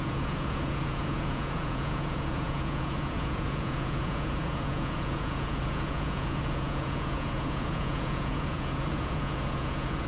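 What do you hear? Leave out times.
Helicopter in flight, heard from on board: the rotor and engine make a loud, unchanging drone with a strong constant low hum.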